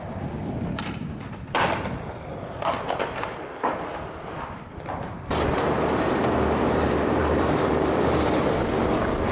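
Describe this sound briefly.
Skateboard wheels rolling on concrete.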